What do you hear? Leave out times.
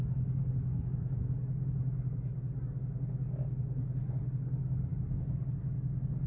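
Steady low rumble of a car driving, heard from inside the car, with engine and road noise.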